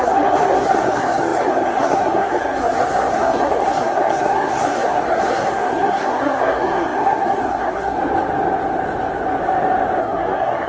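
Singapore MRT train running, heard inside the carriage: a loud, steady rumble and hum of wheels on rail. A hissing upper layer fades away about eight seconds in, and the sound eases slightly toward the end.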